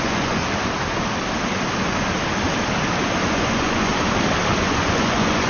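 Small waterfalls and a rocky stream cascading over boulders close by: a steady rushing of falling water.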